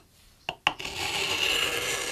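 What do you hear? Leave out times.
A hand paint scraper drawn along a wooden piano-stool part, scraping off the old finish in about seven long passes with short pauses between them.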